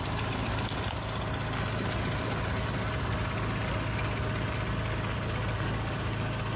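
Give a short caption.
An engine running steadily at idle, an even low hum that does not change.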